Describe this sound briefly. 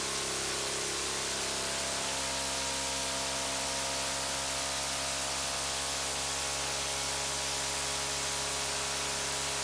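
Briggs & Stratton single-cylinder engine with a see-through head, running at full throttle on nitromethane with a loud, steady note.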